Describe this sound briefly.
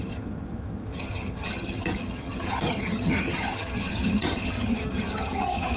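Metal spoon stirring milk and yogurt starter in a metal pot, scraping and clinking against the sides, with a few sharper clinks. The mixing starts the milk setting into yogurt.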